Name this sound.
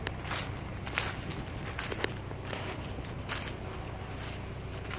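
footsteps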